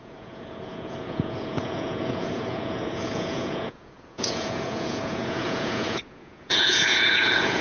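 A steady rushing noise with a faint steady hum comes through a video-call connection from a remote participant's microphone. It cuts in and out abruptly three times. The first stretch swells slowly, and the last, near the end, is the loudest.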